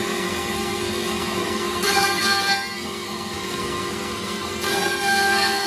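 Spindle of a home-built CNC router running with a steady whine while its bit mills white-coated chipboard. The cutting noise swells twice, about one and a half seconds in for under a second and again from about four and a half seconds in.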